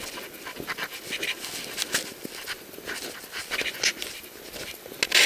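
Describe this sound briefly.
A dog panting as it walks through a trench in deep snow, with soft crunching steps.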